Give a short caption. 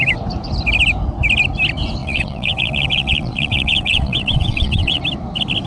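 Many small birds chirping and chattering at once, in fast runs of short high notes that go on almost without a break, over a steady low rumble.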